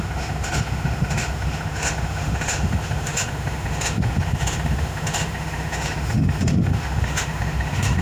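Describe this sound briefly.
Engine of a mulch-laying machine running steadily.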